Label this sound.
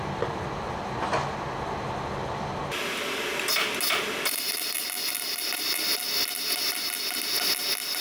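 welder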